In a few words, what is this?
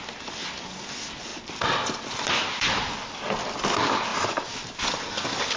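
cardboard box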